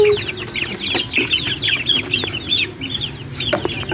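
A group of young chicks peeping without pause: many short, high, falling peeps overlapping one another. A couple of light knocks come through, one about one and a half seconds in and one near the end.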